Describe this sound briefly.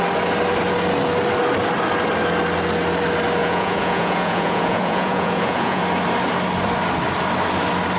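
A Thomas T243HDS skid steer's 83 hp Deutz turbo diesel running steadily at high throttle.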